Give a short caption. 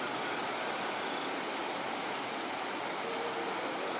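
Steady outdoor background noise: an even hiss with a constant high-pitched band and no distinct events.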